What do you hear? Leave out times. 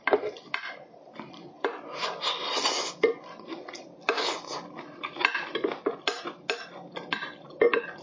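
Spoon scraping and clinking against a white ceramic plate in many short, irregular strokes, scooping up the last of the corn mayo.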